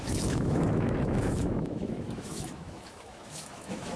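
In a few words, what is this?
wind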